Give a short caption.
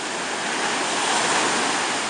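Rough sea surf breaking on a sand beach in a storm.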